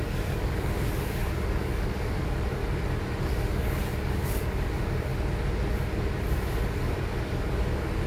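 Cabin noise inside a 2022 NovaBus LFS HEV hybrid-electric transit bus: a steady low rumble with a few faint rattles, one about four seconds in.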